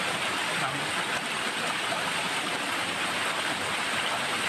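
Steady rush of a shallow rocky river flowing over boulders close by.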